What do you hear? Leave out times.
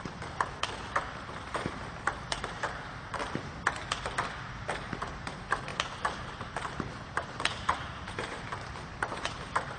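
Table tennis balls clicking in a quick, steady run.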